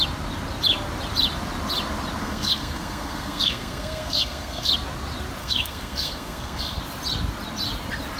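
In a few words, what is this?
bird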